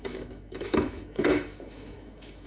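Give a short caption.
Scattered plastic clicks and knocks of kitchen appliance parts being handled and fitted together.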